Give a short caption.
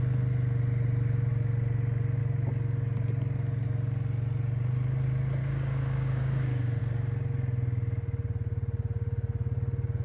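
ATV engine running under way along a dirt trail. It starts with slow separate pulses.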